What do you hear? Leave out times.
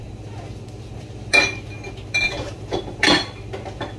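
Scattered clinks and knocks of dishes and utensils being handled.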